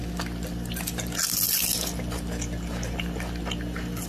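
Cat crunching and chewing dried seaweed snack, with one louder, crisp crunch about one and a half seconds in.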